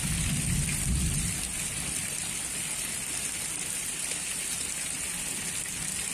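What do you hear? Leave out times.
Heavy rain falling steadily on wet ground and puddles.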